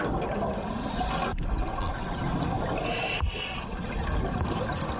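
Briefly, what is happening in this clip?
Water sloshing and gurgling, with short bursts of bubbling now and then.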